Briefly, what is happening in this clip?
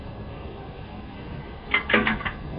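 Irregular metallic clicks and knocks of hand tools and parts being handled in a truck's engine bay, over a steady low hum. A duller stretch follows.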